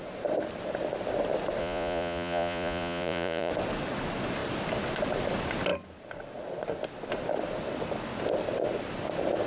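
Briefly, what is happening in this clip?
Muffled underwater water noise picked up by a submerged camera: sloshing and churning water with many scattered small clicks and knocks.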